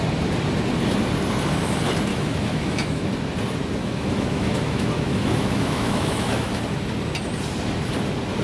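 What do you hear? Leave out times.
Bobst Rapidset FFG 1232 NT RS folder-gluer line running.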